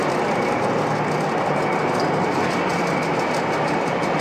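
A CNC horizontal boring mill running and machining a large steel workpiece: a loud, steady machine noise with a fast, even ticking of about five to six strokes a second and a thin steady whine.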